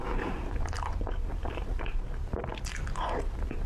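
Close-miked mouth sounds of eating soft cream cake: chewing with irregular short, sharp wet clicks and smacks.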